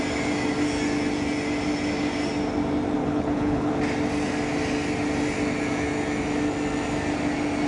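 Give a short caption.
Foam splitting machine running steadily while slicing memory foam into thin 2 mm sheets: a constant hum under a noisy whirr.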